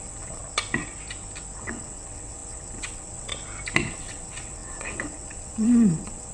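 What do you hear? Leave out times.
Mukbang eating sounds: a metal spoon clinking and scraping on a ceramic plate of misua noodle soup, with soft slurping and chewing between. The clinks come irregularly.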